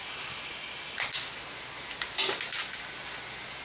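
Light clicks and handling noise from a GHD flat iron being picked up and clamped onto a strand of hair: two clicks just over a second in, then a quicker run of clicks around two and a half seconds.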